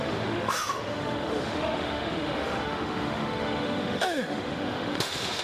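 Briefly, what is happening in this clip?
A man groaning with effort through his last reps on a cable machine.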